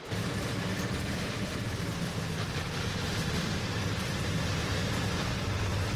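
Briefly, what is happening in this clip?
Porsche 917's air-cooled flat-twelve racing engine running, its cooling fan spinning, a steady engine note under a rushing haze.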